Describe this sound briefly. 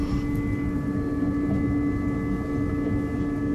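Electric passenger train heard from inside the carriage: a steady low rumble of the train running.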